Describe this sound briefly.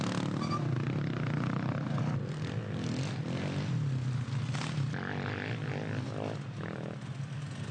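Engines of off-road racing vehicles running hard, revving up and easing off over and over, with several engines overlapping at times.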